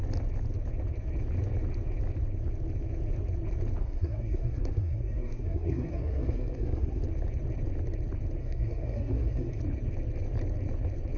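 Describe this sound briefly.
A mountain bike being ridden at speed: a steady, loud rush and rumble of wind on the microphone, with scattered sharp clicks and rattles from the bike over the trail.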